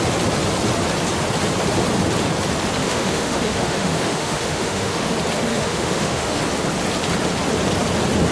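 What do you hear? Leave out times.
Steady rain sound, an even hiss with no breaks.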